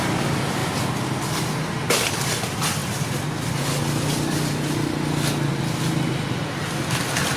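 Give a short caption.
Steady low rumble with a rushing hiss of background noise, broken by a few faint ticks.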